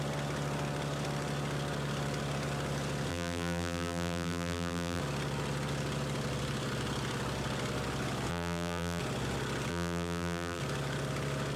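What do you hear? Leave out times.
Lisunov Li-2's Shvetsov ASh-62IR nine-cylinder radial engine running steadily just after its first start of the season, propeller turning.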